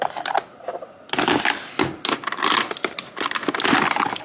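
Small pots of nail chrome powder being handled and shifted about in a desk organizer drawer: several short rustling, scraping bursts.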